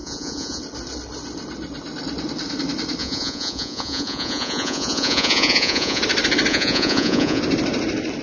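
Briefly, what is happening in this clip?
Roundhouse Billy live-steam garden-railway locomotive running along the track, its sound growing louder as it draws near.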